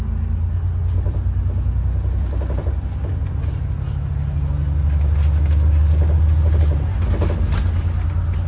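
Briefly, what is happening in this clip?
Moving bus heard from inside.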